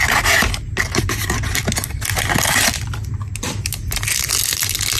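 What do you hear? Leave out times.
Packaging of a baseball card pack or box being torn open and crinkled, in uneven rough tearing bursts with short pauses between.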